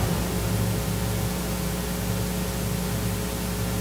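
Room tone: a steady hiss with a low hum underneath, no other sound.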